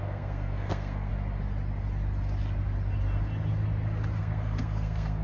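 MAN TGS lorry's diesel engine idling with a steady low hum, rising slightly in pitch and level about three and a half seconds in.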